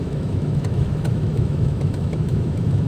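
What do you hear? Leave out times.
Steady engine and road noise of a vehicle cruising along a highway, heard from inside its cabin as a constant low hum.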